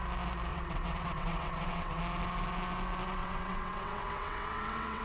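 Motorcycle engine running at track speed, heard from an onboard camera over wind rush. Its pitch eases down and then rises again about four and a half seconds in as the bike is ridden through the corners.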